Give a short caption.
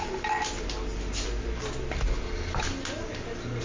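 Sports trading cards and their packaging being handled on a table: scattered light clicks, taps and a few small clinks, over a faint steady hum.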